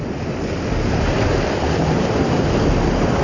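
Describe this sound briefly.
Small lake waves washing in and foaming up a shallow sand-and-pebble shore, rising and falling in swells.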